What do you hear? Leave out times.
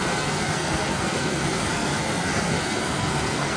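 Rushing water of waterfalls cascading over rock, a steady dense hiss in several spliced takes.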